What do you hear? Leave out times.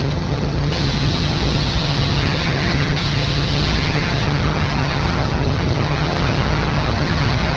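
Heavy wind rushing over the camera microphone during a fast descent under a paraglider-type canopy with its lines twisted.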